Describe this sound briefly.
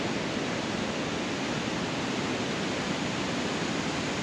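Loud, steady rush of the Niagara River's white-water rapids.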